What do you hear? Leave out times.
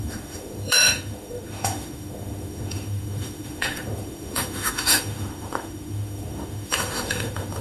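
Metal spoon clinking and scraping against a glass mixing bowl and a ceramic bowl as salad ingredients are spooned in: a handful of separate short clinks.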